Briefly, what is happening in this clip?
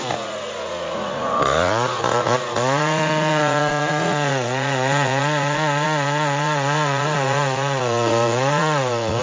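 Chainsaw cutting through a durian log, its engine at high revs with the pitch wavering as the chain loads and frees in the wood.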